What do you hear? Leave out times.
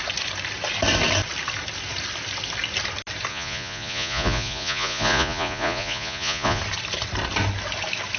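Kitchen tap running and splashing into a sink while vegetables are rubbed and rinsed by hand in a basin of water. A few sharp knocks.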